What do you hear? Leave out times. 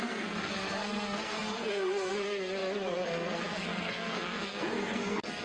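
Several small two-stroke dirt bikes racing, their engines revving up and down as they power out of turns and shift, overlapping with one another the whole time.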